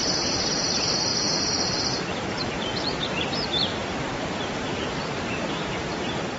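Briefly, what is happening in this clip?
Outdoor field ambience with a steady hiss.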